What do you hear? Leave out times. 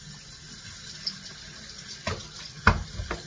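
Kitchen tap running faintly into a sink, with a handful of short, sharp knocks scattered through.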